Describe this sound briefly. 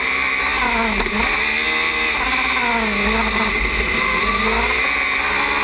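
Small open-wheel single-seater race car's engine heard from on board, revving up and dropping back again and again, about a dozen times, as it accelerates and brakes around the corners.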